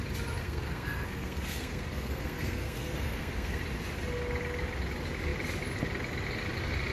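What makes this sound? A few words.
road traffic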